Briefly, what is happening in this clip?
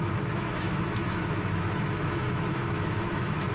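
Steady whirring hum of kitchen machinery.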